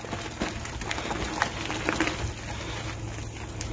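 Bicycle tyres rolling over a gravel and dirt trail: a steady low crackling hiss with a few small clicks and knocks from the moving bikes.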